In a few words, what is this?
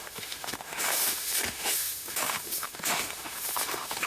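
footsteps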